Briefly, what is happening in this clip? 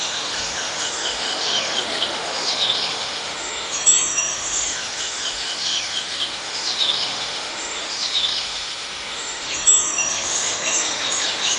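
Wind chimes tinkling without a break, with a few brief louder clusters of ringing.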